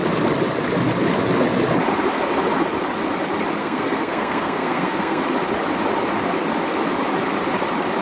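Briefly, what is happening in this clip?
Shallow rocky mountain stream rushing and splashing over stones, a steady loud rush of water.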